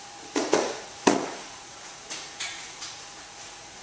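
A steel-framed adjustable weight bench being lifted, moved and set down on the floor: a few knocks and clunks, two quick ones about half a second in, the loudest just after a second, then lighter ones.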